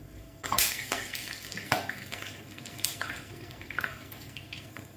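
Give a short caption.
Samosas shallow-frying in hot oil in a pan, sizzling with many small crackles, while metal tongs turn them.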